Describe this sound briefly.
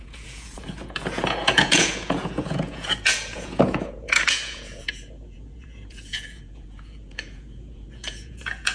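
Unboxing handling noise.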